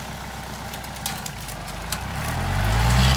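Compact tractor engine idling with a low, even throb, then revving up about two seconds in and holding at a higher speed.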